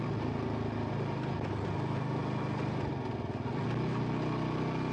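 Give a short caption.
Kawasaki KLR650's single-cylinder four-stroke engine running steadily under way, its pitch dipping and rising a few times.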